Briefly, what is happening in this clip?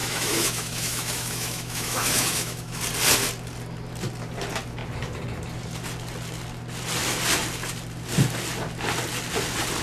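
Scattered handling noises (rustling, light knocks and scrapes) over a steady low electrical hum.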